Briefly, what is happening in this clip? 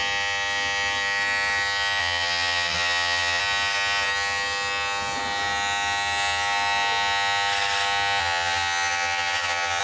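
Corded electric hair clipper running with a steady buzzing hum, its pitch holding even throughout, with a few brief scratchy touches as it works over a child's short hair.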